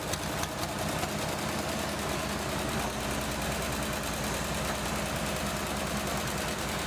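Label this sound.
car engine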